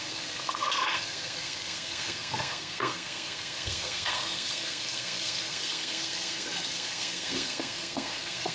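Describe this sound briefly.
Shrimp and vegetables sizzling in a frying pan while being stirred with a spatula, which scrapes and taps against the pan now and then, with a few sharp clinks.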